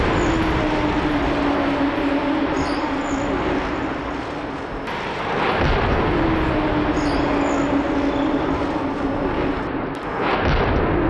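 Three heavy crash impacts, about five and a half seconds apart, as a moving barrier strikes the side of a car in a crash test. Each impact is followed by a long low hum that dips slightly in pitch and then holds.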